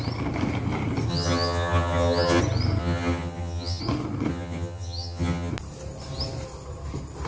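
A cow mooing: one long call about a second in that rises and falls in pitch, and a fainter call past the middle. Small birds chirp in short falling notes about once a second, and one sharp click sounds about three-quarters of the way through.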